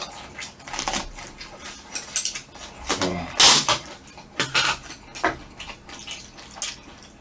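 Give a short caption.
Close-up eating sounds: chopsticks clicking against the dishes and chewing of crispy fried seaweed rolls (gimmari), in many short clicks and crunches.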